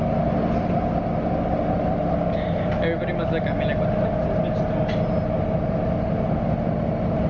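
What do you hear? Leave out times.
Steady engine drone and road rumble heard from inside a moving city transit bus, with a constant hum running underneath.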